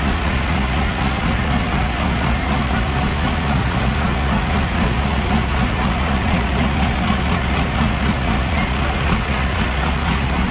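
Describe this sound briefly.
12-valve Cummins turbodiesel in a rat rod, idling steadily after its rebuild.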